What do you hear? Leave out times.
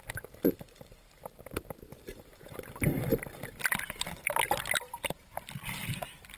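Underwater handling noise of spearfishing gear: irregular clicks and knocks of the spear shaft and metal stringer clips, with gurgling and sloshing water, heard muffled through a camera's underwater housing as a speared grouper is worked onto the stringer.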